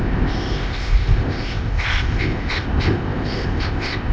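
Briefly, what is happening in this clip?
Ford F-150 engine idling steadily with a vacuum hose pulled partly off, a vacuum leak that leans out the mixture.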